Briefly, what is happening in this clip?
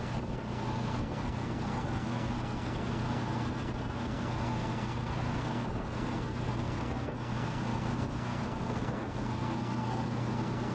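Motorboat engine running at a steady speed with a low hum, mixed with the rush of the wake and wind buffeting the microphone.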